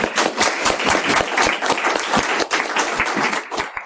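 A roomful of people applauding, the clapping thinning out near the end.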